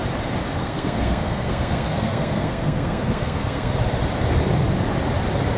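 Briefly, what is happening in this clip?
Strong storm wind on an open ship's deck buffeting the microphone in a steady, heavy rush, with pool water sloshing in choppy waves from the ship's motion in rough seas.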